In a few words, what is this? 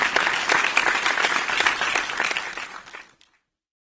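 audience applause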